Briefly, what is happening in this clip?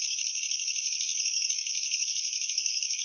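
Male Mecopoda niponensis katydid (철써기) singing: a continuous, dense, high-pitched rattling trill that holds at an even level without a break.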